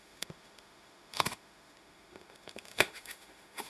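Cardboard box being handled and opened by hand: a few short rustles and knocks of cardboard, the sharpest about three seconds in.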